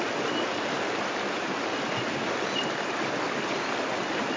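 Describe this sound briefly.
Fast-flowing bush creek rushing over rocks, a steady, even rush of water.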